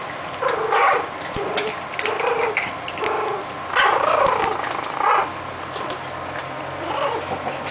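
Maltese puppies giving short yips and whimpers while playing together, a string of brief high cries. The loudest come about three and a half and five seconds in.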